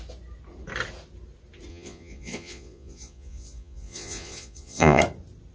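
Kitchen utensils being handled: a few faint clinks of a metal measuring spoon and glass, then a sharp thump about five seconds in, followed by a loud, irregular clatter near the end.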